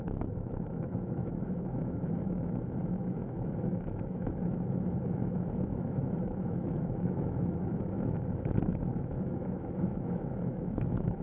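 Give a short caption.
Steady rumble of wind and road noise on the microphone of a Contour action camera fixed by a RAM arm mount low on a road bicycle that is riding along a street. A few faint clicks come through here and there.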